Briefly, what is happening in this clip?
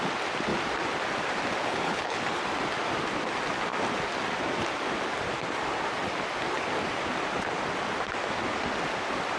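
Steady rain falling in a leafy forest: an even hiss with scattered sharp ticks at irregular intervals.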